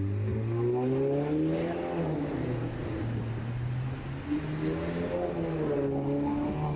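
Audi A4's turbocharged four-cylinder engine pulling hard with its multitronic gearbox in manual mode, heard from inside the cabin. The engine note climbs, falls back about two seconds in, then climbs and falls once more near the end.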